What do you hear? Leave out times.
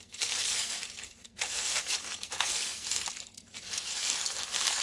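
Parchment paper crinkling and dry, crumbly dehydrated vegetable pieces rustling as they are rubbed and scraped off the paper.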